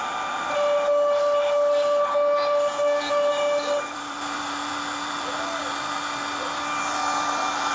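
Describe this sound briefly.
Makita compact router mounted sideways on a CNC machine, starting up at once and running at speed with a steady high whine. Other whining tones come and go over it.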